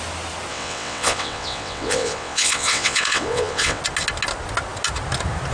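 Small sharp clicks and taps of hard plastic and metal as the old distributor cap is worked loose on the Chevy K3500's engine: a single click, then a quick run of them a second or so later. Two short low hoots sound in between, about a second and a half apart.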